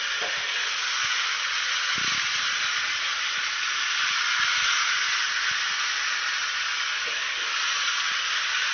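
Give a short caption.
A steady, even, high-pitched hiss that starts abruptly and cuts off abruptly, with a few faint knocks under it.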